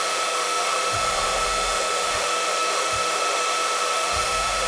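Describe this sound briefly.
Handheld hair dryer running steadily with a constant whine, its nozzle blowing into a plastic bottle that holds a lock of hair to spin it into a curl.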